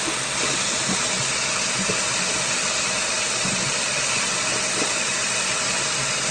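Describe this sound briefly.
Bathroom faucet running steadily into the sink.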